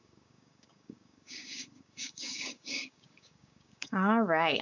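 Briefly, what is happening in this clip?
Burlap fabric on a lampshade being handled and pressed while a hot-glued seam is worked: scattered rustles and a few knocks.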